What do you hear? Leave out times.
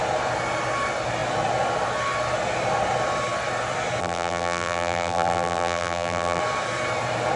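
Handheld hair dryer blowing steadily, a continuous rush of air with a thin, steady whine running through it.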